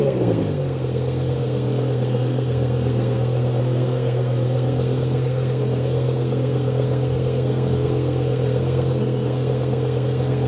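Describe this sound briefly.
BMW M6's V10 engine with a Dinan exhaust idling after a cold start, heard from behind the quad tailpipes.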